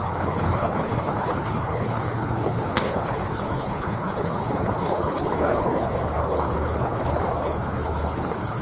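Insects chirping steadily in a high, even rhythm of about three chirps a second over a steady outdoor background hum. A single sharp click comes about two and a half seconds in.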